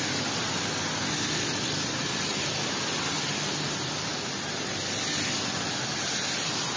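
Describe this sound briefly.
Heavy rain falling, with cars and motorcycles passing on a wet road, their tyres hissing through the water.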